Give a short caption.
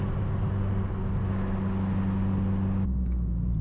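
The turbocharged 4G63 four-cylinder of a built Mitsubishi Lancer Evolution VIII, heard from inside the cabin while driving.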